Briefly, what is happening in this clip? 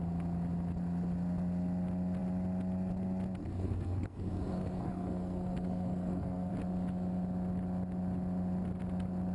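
Nissan Skyline R32 GT-R's RB26DETT twin-turbo straight-six heard at the tailpipe through a Mine's aftermarket muffler while driving: a steady drone.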